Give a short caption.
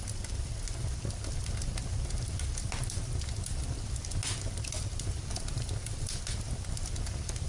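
Wood logs burning in a fireplace, crackling with scattered sharp pops and snaps.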